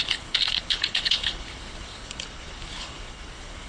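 Computer keyboard keys tapped in a quick run while typing a password, for about the first second and a half, then a few faint taps.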